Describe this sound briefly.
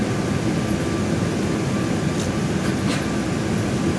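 Steady cabin noise inside a Boeing 777-300ER, heard over the wing during the descent: an even rush of air with the hum of its GE90 engines and a few steady thin whining tones. It gradually eases a little.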